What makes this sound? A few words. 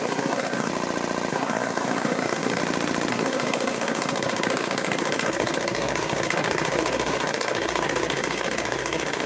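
diesel engine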